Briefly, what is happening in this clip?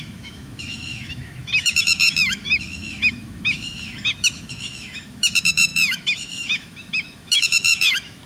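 Red-wattled lapwing calling.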